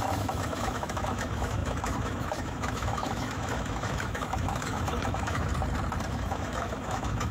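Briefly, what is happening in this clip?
Thunderstorm ambience: a steady low rumble under many light, irregular ticks.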